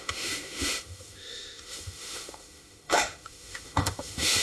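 Clear plastic display case of a die-cast model car being handled: a few light plastic clicks and taps, with one sharp click about three seconds in, then a short soft hiss near the end.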